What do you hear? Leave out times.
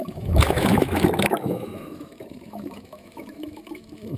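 Scuba diver breathing through a regulator.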